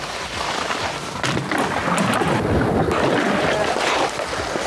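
Skis scraping over hard-packed snow, with a few sharp knocks and a low wind rumble on the microphone.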